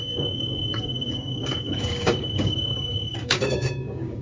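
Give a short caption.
Tatra T3 tram's door warning signal.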